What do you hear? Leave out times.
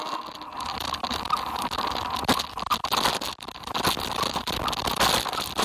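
Riding fast down a rough, rutted dirt trail: a loud, constant rush of noise with continual rattling and knocks over the bumps.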